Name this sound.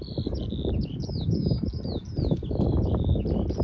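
bird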